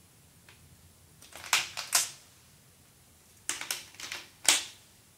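A few quick clicks and clacks in small clusters, about two seconds in and again near the end: alligator clamps and charging leads being handled at the battery.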